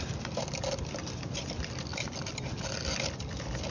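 Light clicks and rattles of the plastic fuel pump module being handled and lifted apart by hand, with one sharper click about two seconds in.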